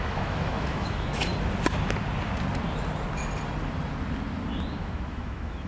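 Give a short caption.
A few sharp knocks of a tennis ball during serve practice.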